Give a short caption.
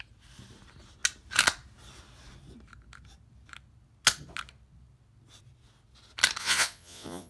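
Smith & Wesson M&P Shield 9mm pistol being handled after reassembly: about ten sharp metallic clicks and clacks at irregular intervals, some in quick clusters, from its slide and parts being worked.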